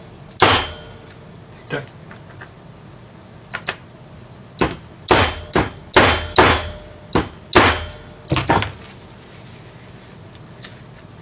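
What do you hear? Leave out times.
A hatchet used as a hammer strikes a metal snap fastener through leather on a desk, setting the snap.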